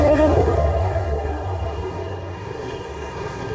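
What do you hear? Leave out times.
Diesel locomotive sounding a long horn as it approaches.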